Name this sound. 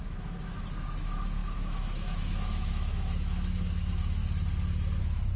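car engine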